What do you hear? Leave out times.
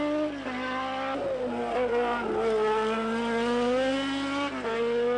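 Single-seater racing car engine at full throttle on a hill climb, its revs climbing and dropping sharply at each gear change. It eases off into bends and picks up again, over and over.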